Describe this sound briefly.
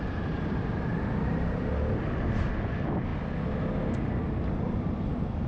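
Vespa S125 scooter's single-cylinder four-stroke engine running steadily on the move, with road and wind noise on the action-camera microphone.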